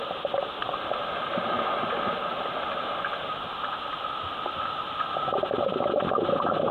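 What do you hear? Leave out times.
Scuba diver's exhaled bubbles from the regulator, heard underwater as bubbling, crackling bursts with quieter stretches between breaths.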